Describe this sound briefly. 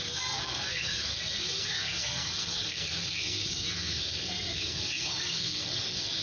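A flock of caged budgerigars chattering and chirping continuously.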